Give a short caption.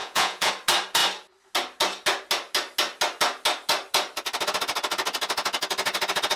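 Hand hammer beating a steel helmet visor on a stake anvil.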